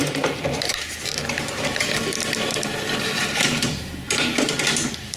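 Betamax cassette being pushed into a Super Beta Hi-Fi video deck and taken in by its loading mechanism: a scattered series of sharp plastic and mechanical clicks and clacks.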